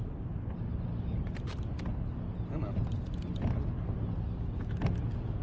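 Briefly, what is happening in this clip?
Scattered small clicks and knocks of a fish being unhooked and handled on a plastic measuring board in a kayak, over a steady low rumble.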